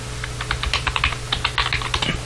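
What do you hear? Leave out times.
Computer keyboard keystrokes: a quick run of faint key clicks typing a short command, over a steady low hum.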